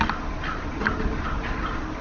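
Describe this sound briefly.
Plastic gear train of a VEX Robotics Gear Racer rubber-band car clicking in quick rattling runs as the car is wound up by hand.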